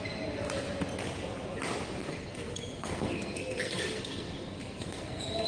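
Badminton rally: several sharp smacks of rackets striking the shuttlecock, spaced irregularly, with short high squeaks of shoes on the court mat, echoing in a large hall.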